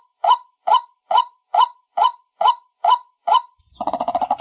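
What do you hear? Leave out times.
White-breasted waterhen 'ruak-ruak' call played as a lure.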